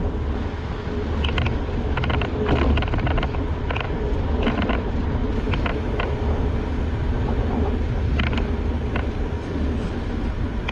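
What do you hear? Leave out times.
Wind buffeting the microphone of a GoPro action camera on a moving mountain bike, over a steady rumble of tyres on the path, with scattered clicks and rattles from the bike over bumps.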